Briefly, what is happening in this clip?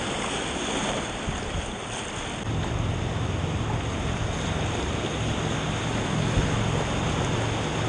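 Whitewater rapids rushing and churning around a kayak as it runs down the rapid, swelling louder several times as it drops through waves.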